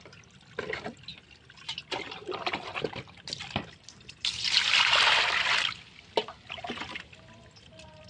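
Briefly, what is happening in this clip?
Water poured from a bowl into a stainless-steel basin.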